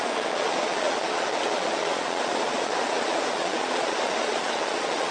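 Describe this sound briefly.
Steady rushing of river rapids, an even wash of water noise with no distinct events.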